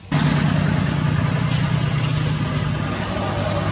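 A steady, loud engine hum, like a motor vehicle idling close by, that starts abruptly about a third of a second in and holds unchanged.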